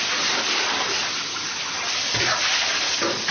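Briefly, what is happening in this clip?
Kitchen tap running hard into a stainless steel sink, a steady rush of water.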